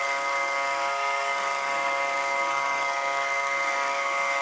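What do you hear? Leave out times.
Sandblasting in a blast cabinet: a steady hiss from the blast.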